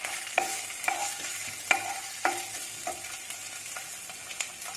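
Wooden spatula stirring chopped garlic and ginger across the bottom of a nonstick pot, in short scraping strokes about every half second that thin out after about three seconds, over a faint sizzle of the oil frying them.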